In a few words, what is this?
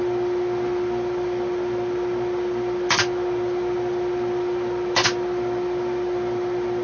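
brad nailer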